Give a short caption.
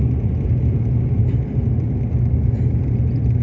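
ATR 72 twin turboprop engines and propellers heard from inside the passenger cabin, a steady low drone on the runway.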